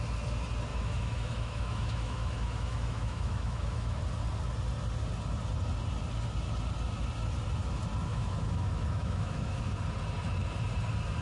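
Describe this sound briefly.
Tractor-driven Nataraj thresher running steadily while threshing mung beans: a loud, unbroken machine drone, heaviest in the low end.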